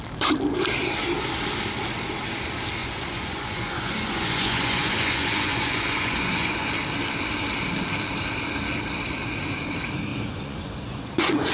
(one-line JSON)
{"title": "East Garfield Park - hot coals dropped into water", "date": "2010-05-30 20:07:00", "description": "summertime sound of hot coals from the barbecue being dropped into a bucket of cold water", "latitude": "41.89", "longitude": "-87.71", "altitude": "186", "timezone": "America/Chicago"}